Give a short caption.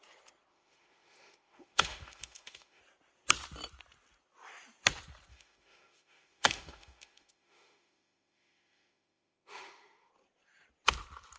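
Tuatahi work axe chopping into an old, semi-dry, partly frozen sugar maple log.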